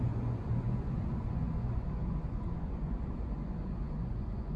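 Diesel multiple unit pulling out of the platform, its underfloor diesel engines giving a steady low drone that eases down slightly as the train draws away.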